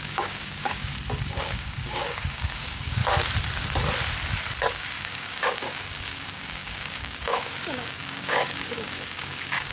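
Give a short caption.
Fried rice sizzling in a large metal wok while a metal utensil stirs it, scraping and clinking against the pan.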